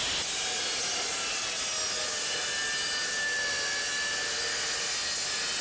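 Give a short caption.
Evolution Rage 2 chop saw with a carbide-tipped blade cutting through steel.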